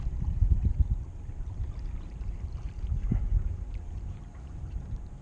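Wind rumbling on the microphone over water lapping, with a few short splashes from a hooked crappie at the surface. A faint steady whine runs underneath.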